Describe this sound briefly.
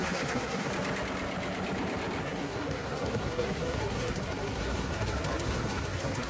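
Several vintage single-cylinder diesel tractor engines chugging as the tractors drive past in a line, each engine firing in an even, rapid beat.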